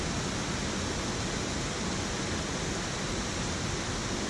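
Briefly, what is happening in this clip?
Water pouring over a low weir into a pool, a steady, unbroken rushing.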